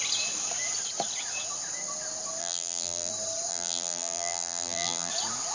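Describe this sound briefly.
Tropical forest ambience: a steady, high-pitched insect drone with many bird calls over it, including a series of short rising whistles.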